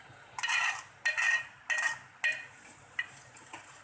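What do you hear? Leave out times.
Metal ladle scraping and clinking against a metal cooking pot as a thick mutton curry is stirred. The knocks come irregularly.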